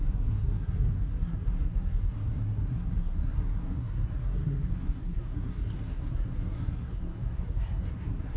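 Steady low rumble and hum of an idling car, heard from inside the cabin. A few faint clicks come near the end.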